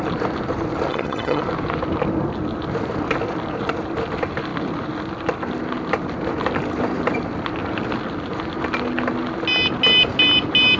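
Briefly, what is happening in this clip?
Wind and mountain-bike tyre noise while riding.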